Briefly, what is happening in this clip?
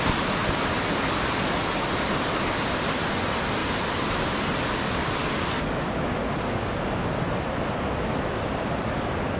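Mountain stream rushing over boulders and rapids, a steady unbroken noise of running water.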